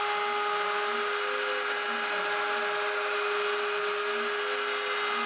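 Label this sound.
CNC router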